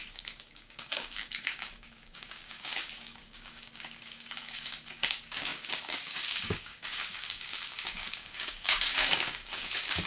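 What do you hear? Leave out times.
Foil wrappers of Panini Prizm soccer card packs being torn open and crumpled in irregular crinkling bursts.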